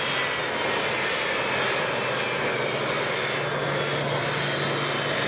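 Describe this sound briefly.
Jet engines of a Boeing 767-300 freighter running at taxi power as it rolls past.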